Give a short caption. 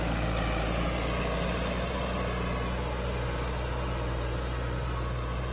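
YTO 604 4x4 tractor's diesel engine running steadily under load as it pulls a subsoiler plough through the ground.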